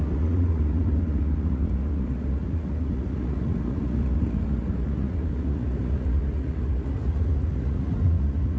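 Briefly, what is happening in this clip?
Road noise of a vehicle cruising on a highway, heard from inside: a steady low rumble of engine and tyres.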